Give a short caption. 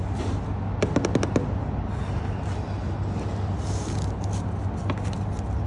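Handling and unboxing noises: cardboard gift boxes and ribbon being scraped and tapped.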